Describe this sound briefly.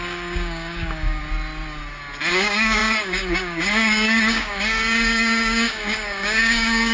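Honda CR85 two-stroke dirt bike engine revving up and dropping back again and again through the gears, with wind rumbling on the helmet-mounted microphone.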